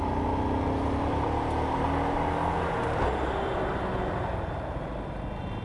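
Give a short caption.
Royal Enfield Himalayan single-cylinder motorcycle engine running on the move, with a heavy low rumble.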